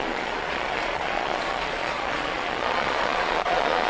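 A large congregation applauding and calling out: a steady, even wash of crowd noise, well below the preacher's voice.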